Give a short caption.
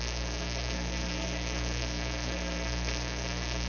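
A steady electrical hum with a faint hiss, unchanging, with no other sounds.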